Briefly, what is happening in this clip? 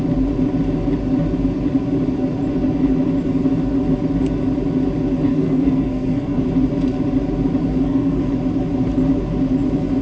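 Steady cabin noise of a Boeing 757 in flight: a low, even rumble of engines and rushing air with a few constant tones, unchanging throughout.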